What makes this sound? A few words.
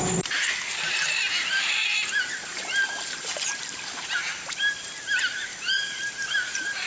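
birds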